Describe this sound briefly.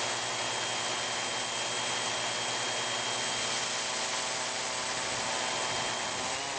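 Motors and propellers of a small video blimp whirring, picked up by its onboard camera, the pitch rising and falling as the motor speed changes.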